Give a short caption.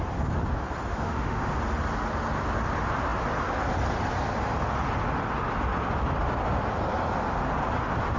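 Inline skate wheels rolling over a paved path: a steady rough rolling noise, with wind rumbling on the microphone.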